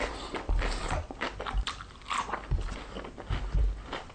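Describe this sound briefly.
Close-miked chewing and crunching of crisp food: irregular crunches and wet mouth sounds throughout.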